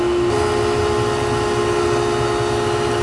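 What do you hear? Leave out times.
20-inch, 5 hp thickness planer running as boards are fed through it, with its dust collection pulling through the hose: a steady machine drone under a held whine.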